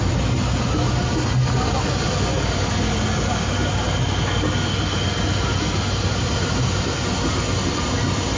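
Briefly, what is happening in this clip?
Steam traction engine standing in steam, with a steady hiss.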